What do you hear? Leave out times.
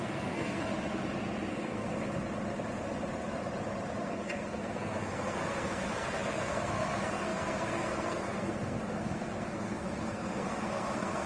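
2018 Chevrolet Tahoe's 6.2-liter V8 idling steadily, heard from above the open hood.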